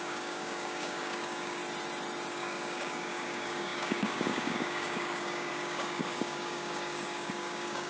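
Steady, quiet electrical hum of aquarium equipment, made of several steady tones, with a short run of soft knocks about halfway through and a couple more a little later.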